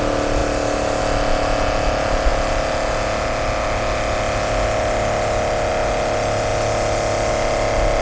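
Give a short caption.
Small electric spray pump whirring steadily.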